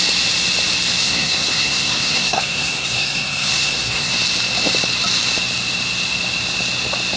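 Steady chorus of night insects chirring: a continuous high trill with a hiss above it. A few faint light clicks of chopsticks against the rice pot.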